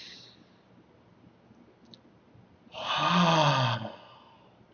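A man's deep breath in through the nose, then about three seconds in a voiced sigh out through the open mouth, falling in pitch: a slow breath of a breathing exercise.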